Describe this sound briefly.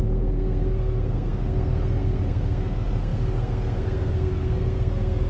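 Engines of a large party fishing boat running steadily underway, a deep rumble with a constant hum over it.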